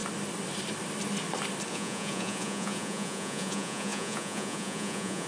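Hoover Dial-A-Matic upright vacuum cleaner running steadily on carpet: an even motor hum under a hiss, with a few faint ticks.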